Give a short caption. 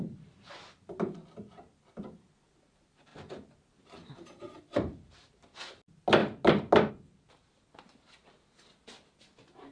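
Hand tools working a wooden boat hull loose from its building jig where glue has stuck it to the stringers.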